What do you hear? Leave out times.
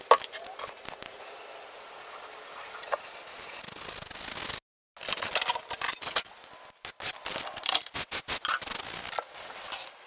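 Workshop handling sounds.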